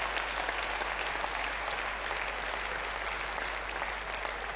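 Audience applauding, a steady patter of many hands clapping that eases off slightly near the end.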